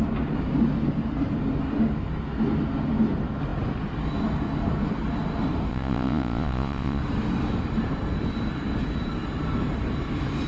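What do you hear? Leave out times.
Diesel freight locomotives running slowly past at close range: a steady low engine rumble.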